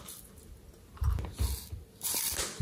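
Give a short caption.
Small plastic and silicone containers handled close up.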